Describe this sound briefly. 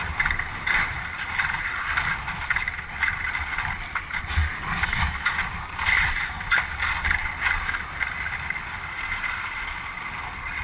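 Steady scraping hiss of a snowkiter sliding fast across snow-crusted lake ice, with a low wind rumble on the microphone underneath.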